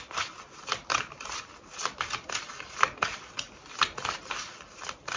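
A deck of oracle cards being shuffled by hand: faint, quick card-on-card strokes, about three a second.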